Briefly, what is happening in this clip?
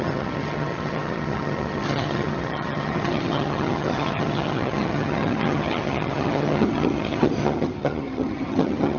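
London Underground 1973 tube stock train approaching and running past along the platform.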